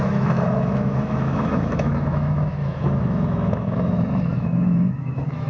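Off-road autocross buggy's engine running loud and hard, dropping off suddenly about four and a half seconds in.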